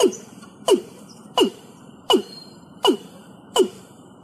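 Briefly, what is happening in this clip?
Watercock (Gallicrex cinerea) calling.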